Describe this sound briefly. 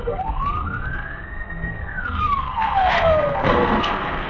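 Police car siren wailing: one slow rise and fall in pitch over loud, steady low rumbling noise.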